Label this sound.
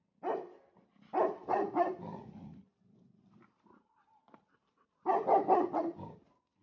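dog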